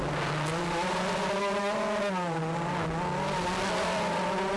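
FPV racing quadcopter's electric motors and propellers whining, heard through the onboard camera, the pitch sliding up and down with the throttle.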